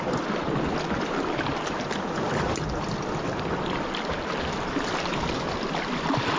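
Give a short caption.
Sea waves washing on the shore, a steady rush of water.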